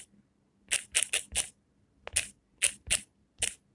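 Typing on a smartphone's on-screen keyboard: a dozen or so quick, sharp key-tap clicks at an irregular pace, one for each keypress.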